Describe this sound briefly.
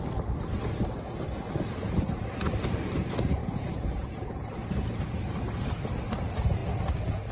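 Wind buffeting the microphone over choppy water, with waves washing against and over a stone breakwater. A few sharper knocks stand out.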